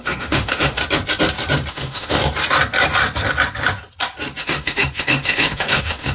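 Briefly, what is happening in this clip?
Handheld silicone removal tool scraping old silicone sealant out of the joint between a shower tray and the wall, in quick repeated scraping strokes.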